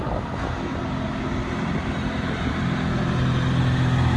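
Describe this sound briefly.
Motor vehicle engine running nearby over steady background traffic noise.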